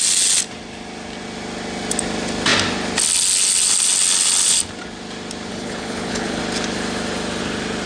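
Power ratchet running in two bursts of under two seconds each, one at the start and one about three and a half seconds in, backing out the starter's 15 mm mounting bolts. A short click falls between the bursts, and a steady hum runs underneath.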